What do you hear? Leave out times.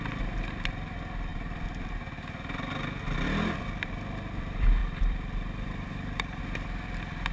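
An ATV engine running as it drives over a rough trail. Several sharp knocks and rattles from the machine jolting over bumps break through it.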